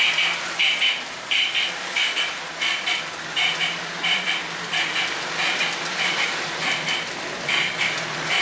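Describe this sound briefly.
O gauge model train running over hollow plastic Lionel FastTrack on an elevated trestle line.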